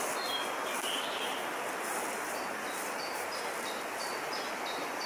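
Woodland ambience: a steady rushing background, with a small bird calling a quick series of short, high, repeated notes.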